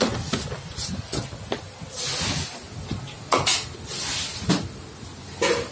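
A run of sharp knocks and clatter, with two short hissing bursts, over a low steady rumble.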